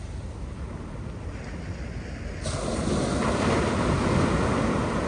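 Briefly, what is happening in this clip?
North Sea surf breaking and washing up the beach in three swells.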